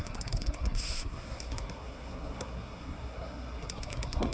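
Fishing reel clicking in two quick runs of rapid, even clicks, one near the start and one near the end, during the fight with a heavy fish. Under it is a steady low rumble.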